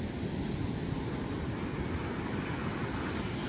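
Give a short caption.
Storm surf on the Black Sea: waves breaking and washing onto the shore as a steady deep rumble.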